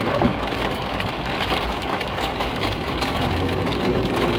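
Rain falling on a moving car's windshield and roof, heard from inside the cabin as a steady hiss with fine patter, over the car's low road rumble.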